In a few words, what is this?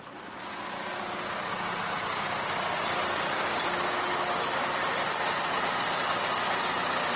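tractor engine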